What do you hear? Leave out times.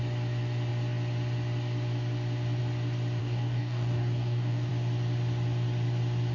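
Stainless-steel submersible pump running under water in a pump tank, a steady electric hum with a hiss over it as it pumps the water level down.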